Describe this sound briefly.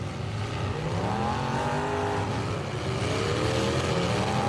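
Demolition derby cars' engines revving hard and racing up and down as several cars ram each other in the dirt arena after the green flag, with the odd knock of a hit.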